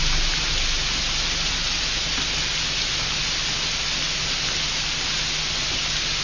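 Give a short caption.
Steady hissing noise with a low hum underneath.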